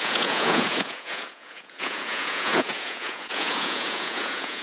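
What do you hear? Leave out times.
Plastic sled scraping and scooping packed snow in repeated strokes, crunching and scraping, to clear and level a tent site.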